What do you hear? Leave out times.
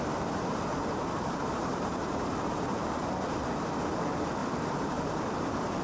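Steady rush of water from a small waterfall spilling into a stream pool, an even noise that doesn't change.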